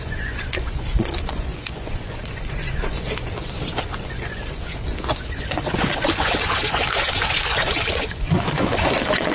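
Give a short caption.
Water poured from plastic bottles into a small rock-hollow pool, splashing and trickling in several runs with short breaks between them.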